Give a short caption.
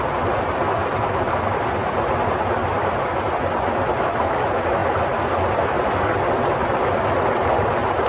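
Flowing water making a steady, even rush, with no swells or breaks.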